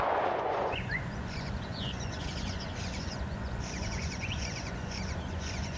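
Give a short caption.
Small birds chirping in the background, broken by three bouts of sudden loud noise.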